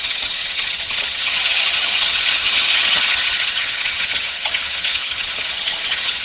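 Quarter-pounder burger patties sizzling on a hot George Foreman contact grill: a steady high hiss of fat frying, a little louder about one and a half seconds in.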